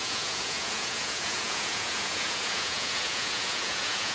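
Small waterfall cascading down a rock face into a shallow pool: a steady, even rush of falling water.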